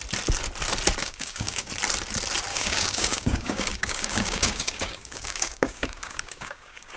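Plastic packaging bags crinkling and rustling as items are rummaged through in a box, with scattered light knocks, dying down near the end.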